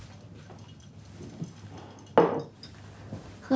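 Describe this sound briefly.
A glass or cup being handled in a small room.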